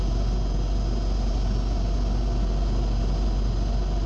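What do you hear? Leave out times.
Engine of an aircraft pushback tug idling: a loud, unchanging drone with a deep hum underneath and several steady high whining tones.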